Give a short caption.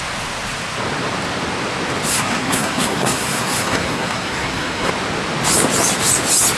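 Nylon tent fabric rustling in short bursts.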